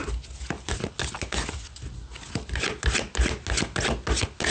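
A deck of tarot cards being shuffled by hand: a run of quick, soft clicks as the cards slide and flick against each other. It pauses briefly about two seconds in, then picks up again.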